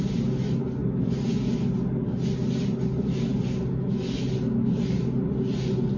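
Gloved hands squeezing and rubbing wet hair dye down strands of hair, a soft rhythmic squishing rustle about twice a second, over a steady low hum.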